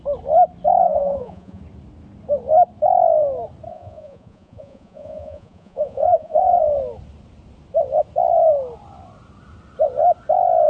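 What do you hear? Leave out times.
Spotted dove cooing over and over.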